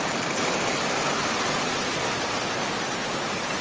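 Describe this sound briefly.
S-gauge model train running on the layout's track, a steady rolling rush of wheels and motor.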